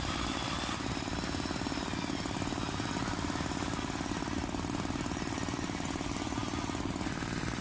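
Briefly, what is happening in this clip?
Model tractor running under load as it drags a stone-loaded trailer through sand, with a fast, even knocking chug like an engine.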